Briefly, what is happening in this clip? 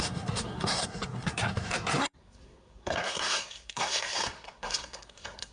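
A thin white cardboard box crumpling and crushing under a high-heeled shoe, heard as several short crinkling bursts.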